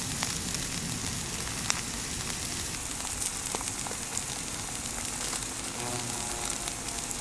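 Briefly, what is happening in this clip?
Food sizzling and crackling as it cooks over heat.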